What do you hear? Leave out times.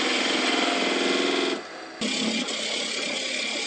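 Skew chisel cutting along a wooden spindle spinning on an Axminster AW355 wood lathe: a steady rasping hiss of shavings peeling off.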